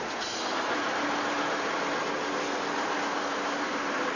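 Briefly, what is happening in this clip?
Diesel truck tractor unit driving past close by.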